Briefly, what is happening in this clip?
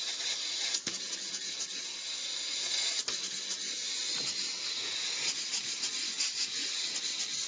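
Steam hissing steadily from a small homemade steam engine.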